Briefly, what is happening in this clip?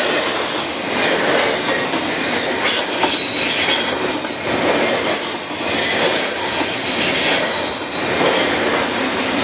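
Union Pacific double-stack intermodal freight train's container cars rolling past at speed.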